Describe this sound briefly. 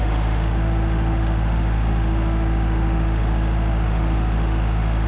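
Woodland Mills HM130Max portable band sawmill's gas engine running steadily while sawing a log.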